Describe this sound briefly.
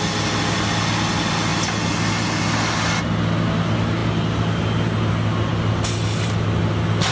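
Montex automatic sewing unit running, its overlock sewing heads and belt conveyors making a steady mechanical hum with a dense high whir on top.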